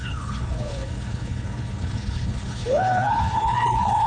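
A toddler's long, high-pitched vocal call, rising and then sliding back down, starting near the end, after a short faint squeak about a second in.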